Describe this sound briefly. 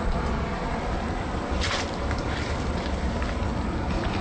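Footsteps and brush crackling through dry leaf litter and undergrowth over a steady low rumble.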